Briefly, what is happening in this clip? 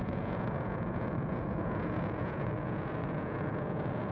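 F/A-18 Hornet's twin F404 turbofan jet engines at takeoff power during the takeoff roll and climb-out.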